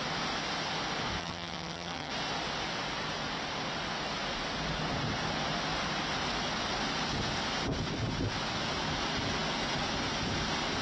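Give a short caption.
Storm wind and torrential wind-driven rain in a thunderstorm squall: a loud, steady rush of noise, with gusts buffeting the microphone.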